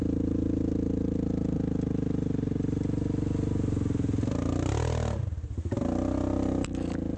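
A Yamaha Grizzly 700 ATV's single-cylinder engine running at a steady speed close to the microphone. About four and a half seconds in, its note wavers and drops briefly as the throttle eases, then settles steady again.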